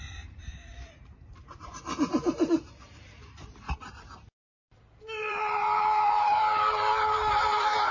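A horse nickering, a short pulsing rumble about two seconds in. After a brief break comes a louder, steady, high-pitched sound of several held tones that lasts about three seconds.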